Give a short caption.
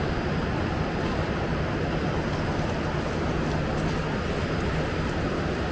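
Steady low rumbling hum of an underground metro station platform, even throughout with no distinct events.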